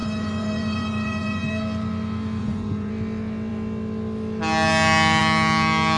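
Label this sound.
ship horn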